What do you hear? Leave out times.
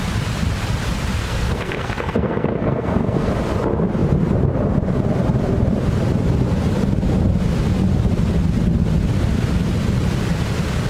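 Thunderstorm: a steady rush of heavy rain and wind buffeting the microphone.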